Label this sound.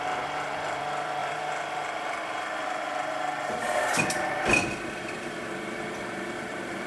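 hydraulic pump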